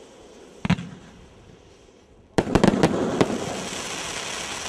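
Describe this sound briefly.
Aerial firework shells bursting in the sky.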